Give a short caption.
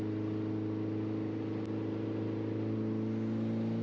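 Mitsubishi Lancer Evolution X's turbocharged 2.0-litre four-cylinder, with an open dump and full titanium exhaust, droning steadily at cruise inside the cabin. The drone breaks up briefly a few times before settling back to the same steady note.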